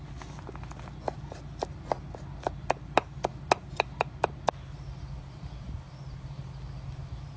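A run of about a dozen sharp, ringing taps over some four seconds, faint at first, then louder and closer together, over a steady low hum.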